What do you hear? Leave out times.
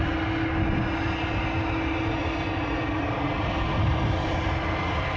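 Airbus A319 twin-engine jet arriving to land, its engines whining over a dense low rumble.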